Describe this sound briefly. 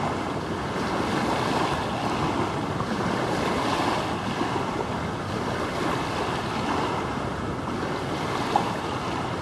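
Small waves washing on open water.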